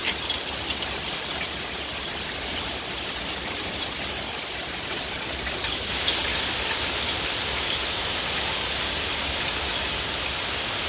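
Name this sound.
rain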